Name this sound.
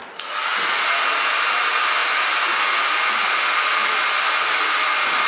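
hair dryer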